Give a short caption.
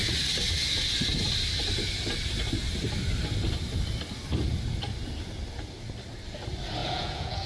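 Ffestiniog Railway Double Fairlie steam locomotive David Lloyd George moving slowly, with a low rumble and scattered knocks.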